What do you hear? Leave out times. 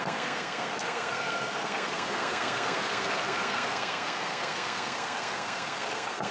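Steady hiss of city street noise.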